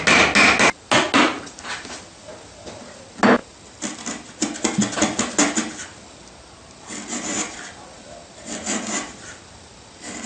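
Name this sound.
hammer and chisel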